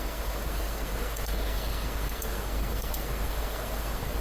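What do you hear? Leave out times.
About seven faint, sharp clicks at irregular intervals from someone working a computer's controls while stepping through a list on screen, over a steady low hum.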